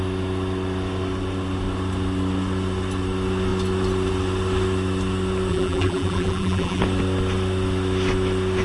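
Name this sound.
airplane engine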